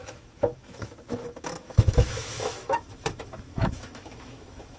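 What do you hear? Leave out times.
Handling noise from a tabletop tube radio being turned around and set in place: scraping and a couple of dull thumps on the table.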